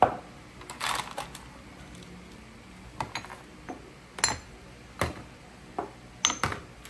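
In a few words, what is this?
dog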